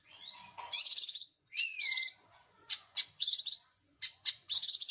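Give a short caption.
A caged kinoi songbird singing.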